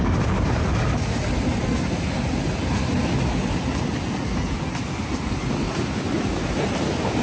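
Steady rumble of riding on a motorcycle, with wind buffeting the microphone and the engine and road noise beneath it.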